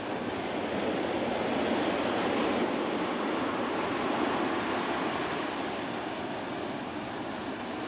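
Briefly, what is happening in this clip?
Pacific Ocean surf breaking and washing up a sandy beach.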